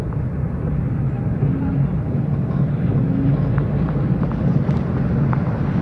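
Car driving along a rain-wet street: a steady low engine and road rumble, with a few faint ticks about two-thirds of the way through.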